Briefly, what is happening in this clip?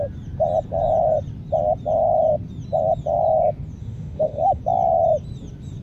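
Spotted dove cooing loudly and persistently, its low coos coming in quick runs of two to four notes over and over: the calling of a decoy dove used to lure wild spotted doves. Faint chirps from small birds sound in the background.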